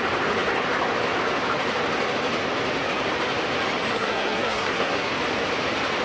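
Excursion passenger train running at speed, heard from inside a coach vestibule: a steady, even rush and rumble of the train in motion.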